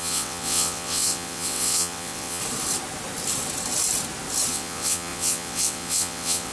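Ming Shi 2000S adjustable double-edge safety razor scraping through lathered stubble around the upper lip and chin: a faint run of short, quick scratchy strokes.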